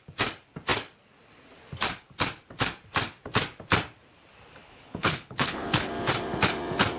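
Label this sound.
nail gun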